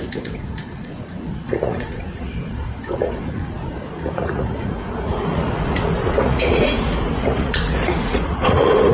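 A person drinking juice from a glass with ice in it: small clicks and clinks of ice and glass and soft swallowing sounds, with a louder burst of noise near the end as the glass is lowered.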